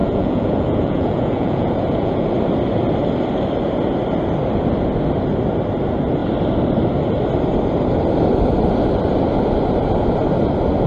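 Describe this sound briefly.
Steady surf washing over a rock shelf, with wind rumbling on the microphone.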